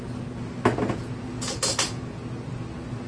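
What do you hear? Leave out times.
A metal kitchen utensil and a glass bowl knocking and clinking.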